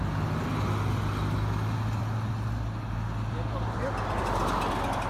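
A car driving by on a paved highway, its tyre and engine noise swelling about three and a half to four and a half seconds in, over a steady low hum.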